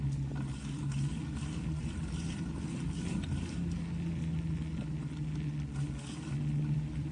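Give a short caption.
Wind buffeting the camera microphone with a steady low hum and rumble while riding a bicycle along a paved street.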